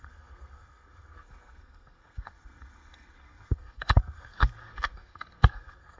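Snowboard sliding and carving through powder snow, picked up by an action camera held on a pole, with a run of sharp knocks from about three and a half to five and a half seconds in.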